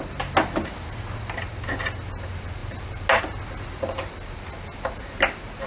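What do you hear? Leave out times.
Screwdriver and pick tips prying at the snap-in tabs of a plastic rocker switch set in a stainless steel panel.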